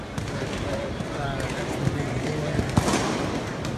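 Balloons popping amid the chatter of a crowd: one sharp, loud pop about three seconds in, with a few fainter pops before it.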